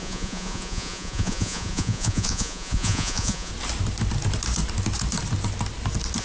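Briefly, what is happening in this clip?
Typing on a computer keyboard: irregular key clicks in short runs with brief pauses.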